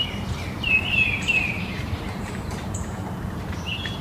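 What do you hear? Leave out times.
A songbird singing outdoors.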